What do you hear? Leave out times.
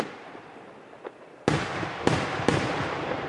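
Aerial firework shells bursting.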